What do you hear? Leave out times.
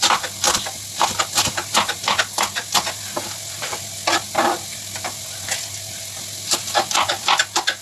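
Kitchen knife chopping green peppers on a plastic cutting board.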